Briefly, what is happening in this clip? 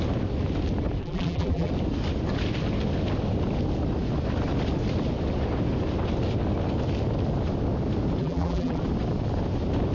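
Strong wind buffeting the microphone: a loud, steady rumble with hiss above it and scattered small crackles.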